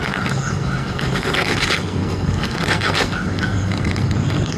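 Wrapper of a sweet crinkling and rustling as it is opened by hand, in three short spells, with faint bird chirps behind.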